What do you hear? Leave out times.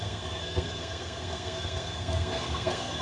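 A Honda NC750X motorcycle's parallel-twin engine running under way, mixed with steady low wind rumble. The rumble wavers without pause, with a few brief bumps in level.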